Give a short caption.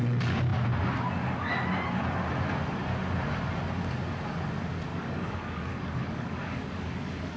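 Sustained electric arc from a short-circuit in a 110 kV substation power transformer.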